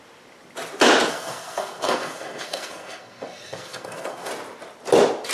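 Large cardboard TV box being handled at its top edge: scraping and rustling of cardboard, with two loud sharp sounds about a second in and near the end.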